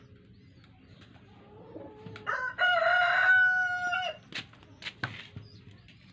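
A rooster crows once: a short rising start, then a steady, loud held note of about two seconds that breaks off about four seconds in. A few light knocks follow.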